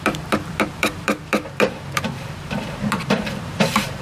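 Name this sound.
spoon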